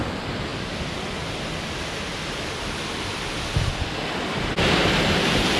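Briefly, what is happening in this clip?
Steady rush of water from a cascading mountain stream and waterfall.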